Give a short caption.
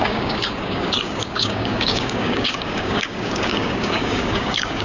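Close-up eating sounds: fingers mixing and squeezing biryani rice on a plate, and chewing, with many small clicks and crunches.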